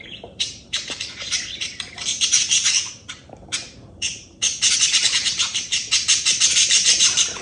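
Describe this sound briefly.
A group of caged budgerigars chirping and chattering.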